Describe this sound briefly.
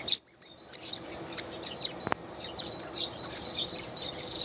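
A flock of caged budgerigars chattering.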